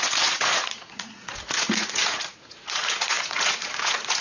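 Clear plastic bag of hair bows crinkling and crackling as it is torn open and rummaged through by hand. There is a brief lull about two and a half seconds in.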